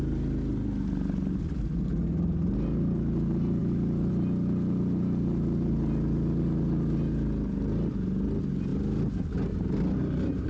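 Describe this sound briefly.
ATV engine running under load, its pitch rising and falling with the throttle.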